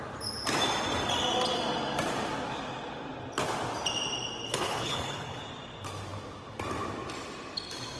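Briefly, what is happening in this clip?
A badminton rally.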